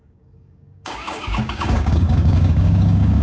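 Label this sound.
motorcycle engine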